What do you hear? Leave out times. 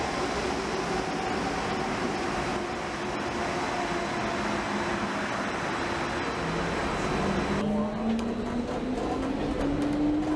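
Danhai light rail tram pulling into a station, its whine sliding down in pitch as it slows.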